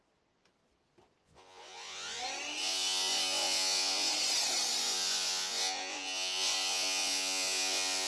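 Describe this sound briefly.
Cordless battery chop saw with a diamond blade cutting through a brick.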